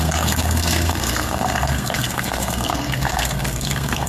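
Hot water poured in a steady stream into a pot already holding broth, rice and vegetables, splashing and bubbling in the liquid.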